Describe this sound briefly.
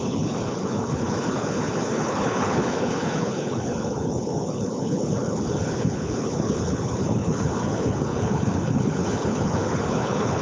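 Ocean surf breaking and washing up a sand beach: a continuous rushing wash that swells and eases.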